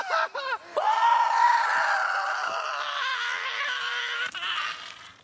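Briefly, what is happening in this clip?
A young man screaming loudly.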